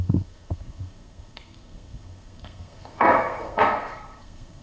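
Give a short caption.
Small knocks and clicks of everyday handling in a quiet room.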